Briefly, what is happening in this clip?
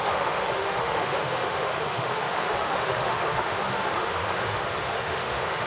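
Water from a boulder fountain splashing steadily into a rock pool.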